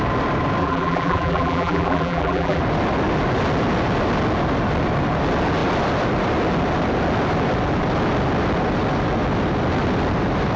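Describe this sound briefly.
Honda Shadow V-twin motorcycle on the move, heard from a camera mounted low by the front wheel: a loud, steady rush of wind and road noise on the microphone with the engine running underneath.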